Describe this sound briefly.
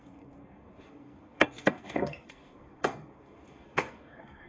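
Irregular sharp clinks and knocks of kitchenware being handled while minced meat is seasoned: a small glass spice jar, a little salt cup and a ceramic bowl on a wooden board, picked up, tapped and set down, some in quick runs of two or three.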